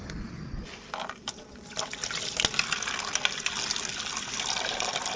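Water poured in a stream into a metal camping cooking pot, splashing and filling it, growing louder toward the end. A few light clicks come before the pouring.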